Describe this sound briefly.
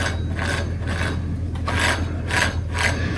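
Hands working on a small air compressor's belt drive.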